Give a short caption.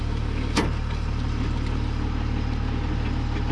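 Vehicle engine running steadily.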